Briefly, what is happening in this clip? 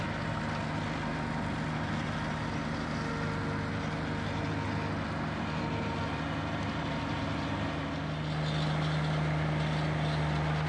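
IRUS Deltrak 2.5 remote-controlled tracked slope mower running steadily with its front flail mulcher, the engine holding an even pitch.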